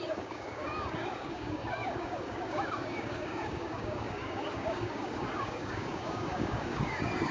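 Several distant voices of children and adults calling and shouting as they play in shallow sea water, over a steady wash of surf.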